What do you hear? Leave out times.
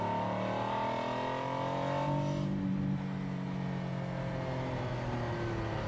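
Lister Bell Lancia Stratos replica's engine running under way, heard from inside the cabin, its revs climbing and falling several times as the car is driven.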